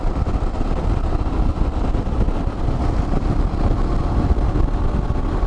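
Royal Enfield Himalayan motorcycle cruising at road speed, a steady, even engine drone and rumble with no gear change or revving.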